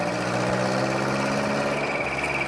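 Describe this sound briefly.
Subaru Sambar TT kei truck's four-cylinder engine, heard from inside the cab through a homemade split-manifold dual exhaust with Capton-style mufflers, giving a rumbling note. It revs up and drops back several times as the truck accelerates through the gears, with a steady high whine alongside.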